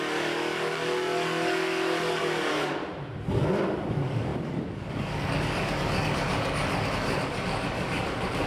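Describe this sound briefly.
Ford 408 Windsor stroker V8 making a full-throttle engine-dyno pull, heard outside through tall vertical exhaust stacks.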